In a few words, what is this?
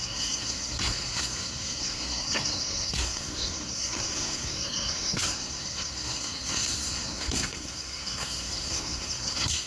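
hoe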